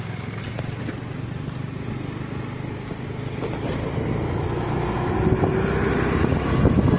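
Riding pillion on a motor two-wheeler: engine and road noise with wind rushing over the microphone, growing steadily louder.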